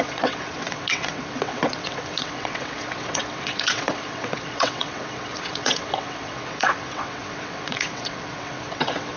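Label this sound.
clicks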